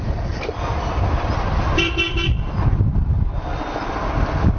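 Motorcycle riding along a town street: steady engine and wind noise, with a vehicle horn tooting once for about half a second, about two seconds in.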